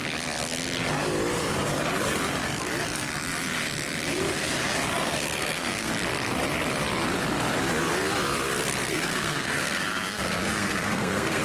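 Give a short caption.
Several motocross bikes racing, their engines revving up and down over one another in a continuous mixed drone.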